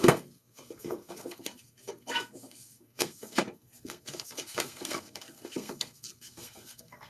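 A colored-pencil tin being handled as its hinged lid is opened: a string of irregular small clicks, knocks and rattles, the loudest just at the start.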